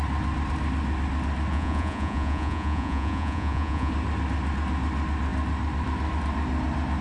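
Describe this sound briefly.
County tractor's diesel engine running steadily, heard from inside the cab, with a strong low hum.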